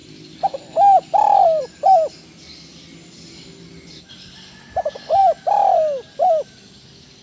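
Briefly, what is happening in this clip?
Spotted dove cooing.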